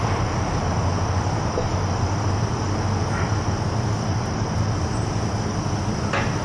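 Steady, unbroken high-pitched chirring of crickets, with two brief knocks near the end.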